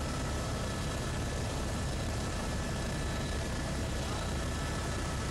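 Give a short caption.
Helicopter engine and rotor noise heard from inside the cabin in flight: a loud, steady din with a constant high whine over it.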